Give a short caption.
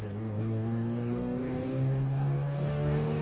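1993 Toyota Starlet EP81's four-cylinder engine heard from inside the cabin, accelerating up through the gears.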